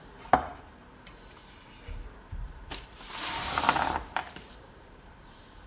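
A hand sweeping a pile of dry wood shavings across a sheet of paper on a workbench, a rustling swish lasting about a second past the middle. A sharp click comes about half a second in, and another just before the sweep.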